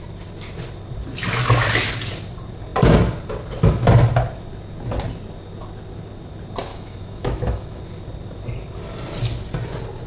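Washing up by hand at a stainless-steel sink: a tap runs briefly, then a metal cooking pot clanks down into the sink with a loud knock and two more knocks. Small clicks and sponge scrubbing on the pot follow.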